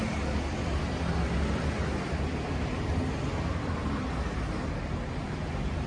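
Steady street traffic noise under an elevated metro station: an even low rumble with a haze of passing-vehicle noise, without the rising whine of a train pulling away.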